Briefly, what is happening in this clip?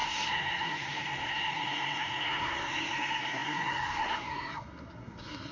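Electric retractable landing gear of an FMS P-51D Mustang 1450 mm RC model retracting.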